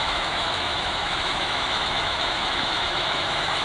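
Steady hiss of a gas stove burner heating a pot of braising fish.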